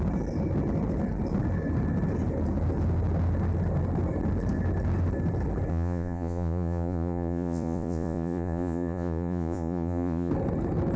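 Airbus A321 engines at takeoff power, heard from inside the cabin during the takeoff roll: loud, steady engine noise with a deep low rumble.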